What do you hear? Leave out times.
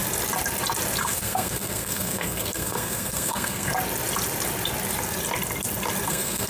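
A thin stream of tap water splashing faintly onto a metal mesh vent filter in a sink, with irregular ticks of drops throughout.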